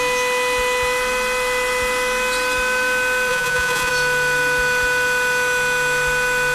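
Ryobi rotary station's flex-shaft rotary tool running with a steady whine as its bit works into a plastic helmet shell.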